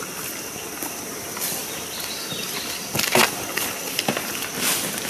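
Footsteps in grass and dry wood being handled, with one sharp double crack of dry sticks about three seconds in and a few lighter ticks around it.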